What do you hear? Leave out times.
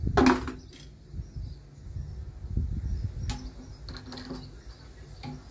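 Brass 9mm cartridge cases and metal reloading-press parts being handled: sharp metallic clinks and clicks.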